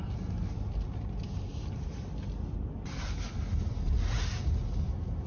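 Steady low road and engine rumble heard inside a moving car's cabin, with two brief swells of hiss about three and four seconds in.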